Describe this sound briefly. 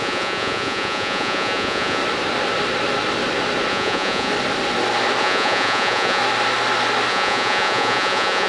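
Food processor motor running continuously, puréeing a thick chickpea mixture into hummus.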